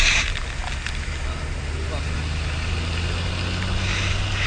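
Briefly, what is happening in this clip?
Traffic on a wet road.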